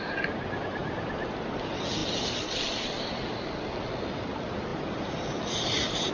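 Steady rushing of a flowing river, with two brief brighter hissing surges about one and a half and five and a half seconds in.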